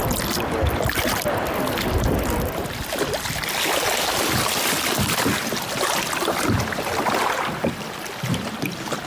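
Sea water lapping and splashing around the plastic hull of a sit-on-top kayak, with a sharper splash about a second in.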